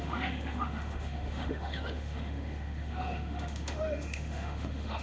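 Scattered calls and voices from kabaddi players and onlookers during a raid, over a steady low electrical hum.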